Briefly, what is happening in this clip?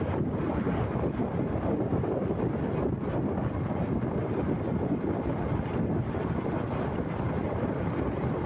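Wind rushing over the microphone of a moving motorcycle, a loud, steady rush of noise with the ride's engine and road noise blended in.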